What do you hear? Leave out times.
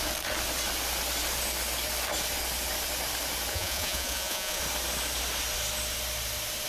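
Stir-frying in a carbon-steel wok over a high-flame gas wok burner: a steady hiss of burner and sizzling food, with the metal ladle clanking and scraping against the wok at irregular moments.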